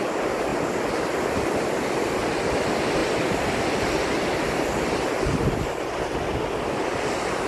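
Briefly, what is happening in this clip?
Steady rush of breaking surf and wind, with wind buffeting the microphone in low gusts.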